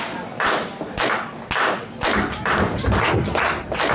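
Rhythmic hand clapping, about two claps a second, the encouraging clapping of a fighter's cornerman. A few dull low thuds sound underneath.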